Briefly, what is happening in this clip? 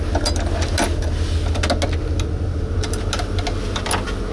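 Steady low hum of a ship's machinery heard inside a cabin.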